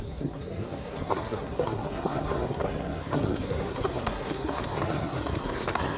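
A vehicle driving slowly along a gravel road: a steady low rumble of engine and tyres, with a scatter of small crackles from the stones and wind on the microphone.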